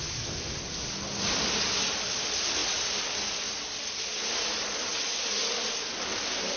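A dense swarm of locusts in flight: a steady, hissing rush of countless wings that cuts off suddenly near the end.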